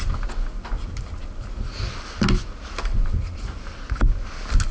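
Trading cards and wax packs being handled at a table: quiet rustling with a few short soft knocks, one about halfway through and two near the end, as cards and packs are set down.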